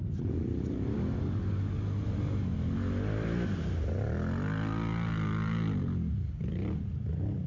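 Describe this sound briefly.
Quad bike (ATV) engines revving up and down as the quads splash through deep muddy water, the pitch rising and falling repeatedly.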